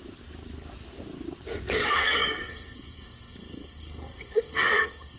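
Domestic cat purring steadily while its back is scratched, with two short, louder sounds: one about one and a half seconds in and a sharper one about four and a half seconds in.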